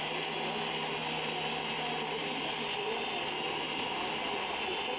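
Syma S107 toy RC helicopter's small electric motors and coaxial counter-rotating rotors whirring steadily in flight.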